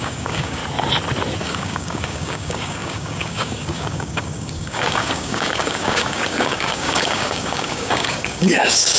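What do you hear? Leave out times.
Footsteps of a person walking on wooden decking, a run of irregular light knocks and scuffs.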